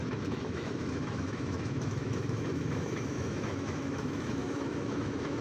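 KRL Commuter Line electric multiple-unit train rolling past at close range: a steady rumble of steel wheels on the rails, with faint clicks as the wheels pass over the track.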